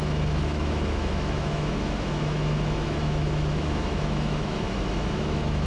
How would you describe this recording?
Cooling Units Drone, All the perishable products waiting at the Port of Santa Cruz in truck trailers with refrigeration units turned on produce an all-masking drone.